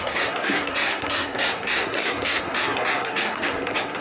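Hand trigger spray bottle squirting water onto a thick paper poster in quick repeated spritzes, about three or four a second, wetting the paper so it will take up the wheat paste. A steady low hum runs underneath.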